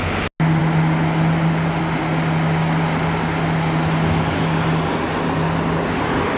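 An engine running steadily, a constant hum over a wash of noise. The sound cuts out for a split second near the start and then goes on unchanged.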